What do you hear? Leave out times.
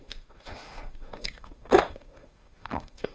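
Close-miked eating: wet chewing, lip smacks and crunching bites at an irregular pace as a person chews mackerel and cow skin with fufu and okra-ogbono soup, eaten by hand.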